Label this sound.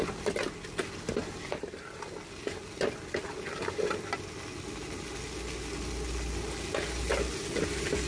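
wok stirring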